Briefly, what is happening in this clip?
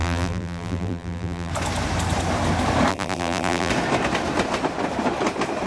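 GM G22CU diesel-electric locomotive passing with a low engine rumble.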